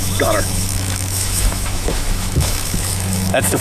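Bass boat's electric trolling motor humming steadily and low. A short voice sound comes about half a second in, and speech starts near the end.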